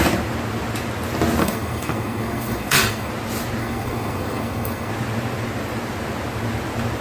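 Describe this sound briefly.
Rotary cutter and acrylic ruler handled on a cutting mat while a strip of fabric is cut: soft scraping strokes.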